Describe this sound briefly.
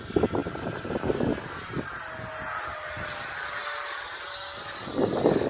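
A 10-blade alloy electric ducted fan on a 3000 kV inrunner motor whines in flight in a model MiG-15 jet.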